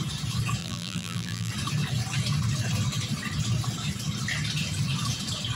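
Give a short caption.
Water trickling and splashing steadily in a fish pond.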